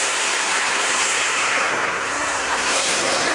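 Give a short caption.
Ice hockey skates scraping and carving the rink ice, heard as a steady hiss.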